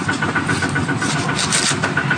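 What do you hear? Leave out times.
Cleaver blade shaving the skin off a raw taro corm in a few sharp scraping strokes.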